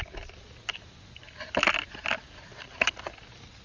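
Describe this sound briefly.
Brass .380 cartridges clicking and rattling against each other and a plastic ammunition tray as they are handled, in scattered short bursts of light clicks.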